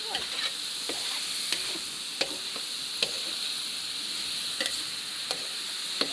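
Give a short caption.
Fatty pork cuts and pork leg cubes sizzling steadily as they sear in a wide plough-disc paella pan over a wood fire, with scattered clicks.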